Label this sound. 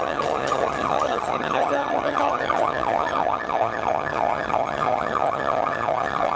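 siren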